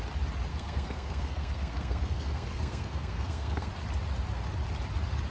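Steady light rain falling on a canopy overhead, with scattered drops ticking and a steady low rumble underneath.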